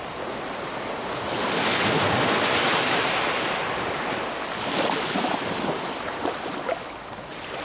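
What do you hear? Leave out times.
Sea waves breaking on a shore.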